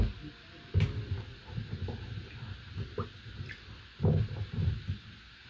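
Pieces of quince being handled and cut with a small knife over a small stainless steel pot: soft wet squishing, with a few dull knocks against the pot.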